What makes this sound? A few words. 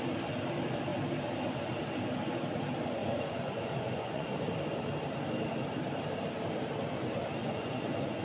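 furnace burner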